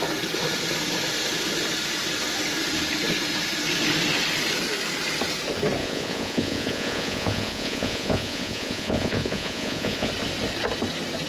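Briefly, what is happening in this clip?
Kitchen faucet running into a stainless steel sink and down the drain, a steady rush of water.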